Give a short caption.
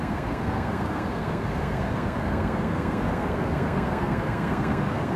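VL10 electric locomotive and its freight train approaching, a steady rumble with a faint whine.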